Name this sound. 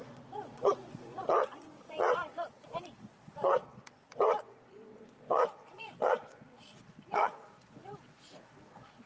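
dog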